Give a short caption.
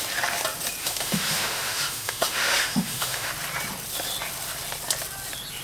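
Gloved hands mixing raw shell-on shrimp with sauces and seasonings in a metal bowl.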